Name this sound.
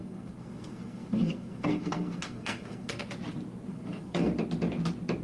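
plastic pipe fittings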